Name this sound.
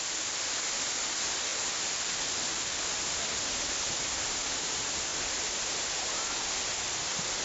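water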